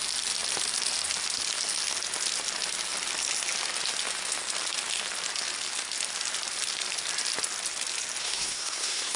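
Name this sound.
rain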